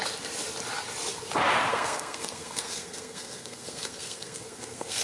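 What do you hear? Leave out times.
Dry fallen leaves rustling and crunching in irregular bursts as a hen scratches and forages through the leaf litter.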